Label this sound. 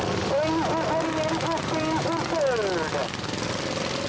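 lawn mower engine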